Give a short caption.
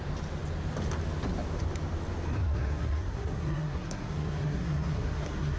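Steady low motor hum from the fishing boat.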